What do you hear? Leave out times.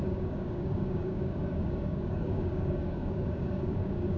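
Steady hum and whirr of a standing electric passenger train's onboard equipment, heard from inside the train.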